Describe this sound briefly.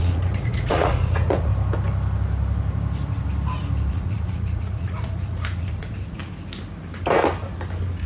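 Aerosol spray-paint cans hissing in short bursts as paint is sprayed onto a board. About seven sharp knocks are spread through it.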